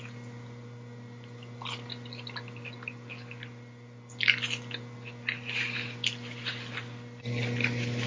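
Close-up chewing of a lettuce-wrapped burger: faint, wet, crunchy mouth sounds and small clicks, with a louder burst of chewing about four seconds in. A steady low hum runs underneath and steps up in level about seven seconds in.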